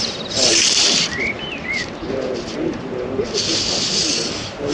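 Fly line being stripped in by hand in short pulls, each a brief rasping hiss, several times over. A bird gives a short chirp about one and a half seconds in, and soft low bird calls follow.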